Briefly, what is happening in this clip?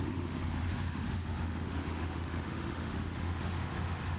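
Steady road traffic noise: a continuous low rumble of cars running on the road.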